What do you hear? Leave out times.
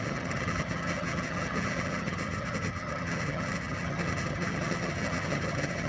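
Blade 350 QX3 quadcopter's four electric motors and propellers buzzing in flight, recorded by the onboard camera. The pitch rises and falls as the throttle changes.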